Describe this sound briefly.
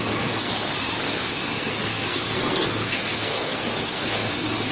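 Steel rolling mill machinery at the shear and bar cooling bed running: a steady industrial din with a low hum under a hiss, and a few faint clicks of steel bars.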